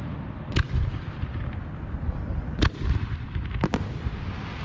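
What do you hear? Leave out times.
Aerial firework shells from a daytime smoke-and-colour display bursting in quick succession.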